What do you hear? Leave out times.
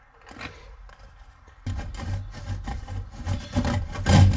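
Hacksaw cutting through a flue pipe for a Truma boiler.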